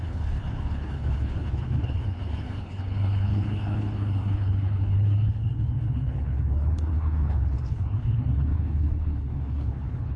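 Ford Mustang GT's V8 engine and exhaust running at low speed as the car drives off, a steady deep exhaust note that swells and eases slightly with the throttle.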